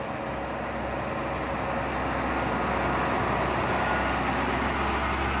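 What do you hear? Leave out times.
Heavy truck driving past close by.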